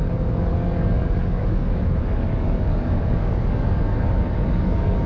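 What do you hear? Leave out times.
2022 CUPRA Ateca's 2.0-litre turbocharged four-cylinder under full throttle, heard from inside the cabin over heavy wind and road noise. It first holds high revs near top speed in sixth gear.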